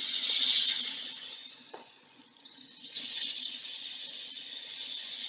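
Rain stick tipped end over end, its fill trickling down through the tube in a soft rain-like hiss. The hiss stops for about a second in the middle, with a light knock as the stick is turned over, then runs again.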